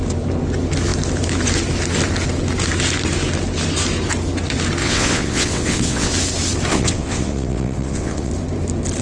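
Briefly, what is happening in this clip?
Clear plastic sheet crinkling and crackling as it is folded and smoothed by hand, over a steady low hum.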